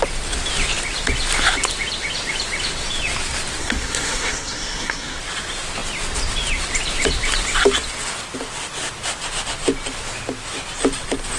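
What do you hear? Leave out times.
Knife blade shaving and prying wood out of a green branch: a run of scraping strokes and small clicks as chips come away between two stop cuts. Birds chirp in the background.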